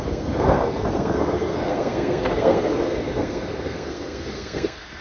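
Wind buffeting the microphone: a gusty, rumbling rush that eases off near the end.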